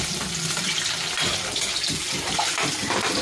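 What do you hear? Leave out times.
Chicken adobo sizzling as it fries in a pan. A utensil is stirred through it, giving frequent sharp knocks and scrapes against the pan.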